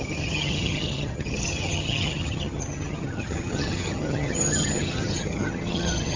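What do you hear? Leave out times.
Outdoor birdsong: birds calling, with several short high chirps scattered through, over a steady low rumble.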